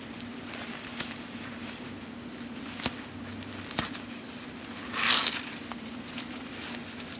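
Paper towel wrapping rustling and crinkling as it is pulled back by hand, with a few light ticks and one louder crinkle about five seconds in.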